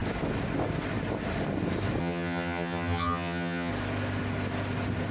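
Steady machinery running with a low hum, mixed with wind on the microphone; a brief short click-like sound about two and a half seconds in.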